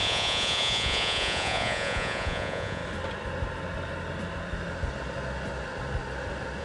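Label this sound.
miter saw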